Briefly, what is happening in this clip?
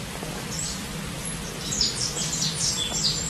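Bird chirping in several short runs of quick, high notes, over a low steady hum.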